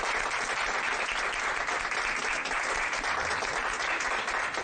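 Audience applauding, many hands clapping in a steady dense patter.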